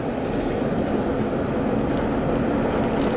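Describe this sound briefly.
Steady road and engine noise heard from inside a moving car's cabin.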